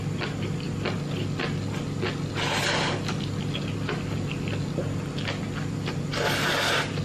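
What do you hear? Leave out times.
A person eating instant cup noodles.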